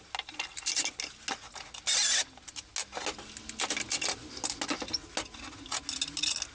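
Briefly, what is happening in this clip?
Metal hardware and tools being handled on a wooden panel.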